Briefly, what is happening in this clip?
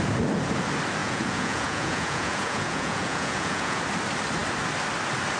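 Heavy rain pouring steadily in a downpour.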